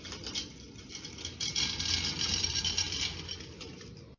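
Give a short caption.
Komatsu propane forklift running with a steady low engine hum.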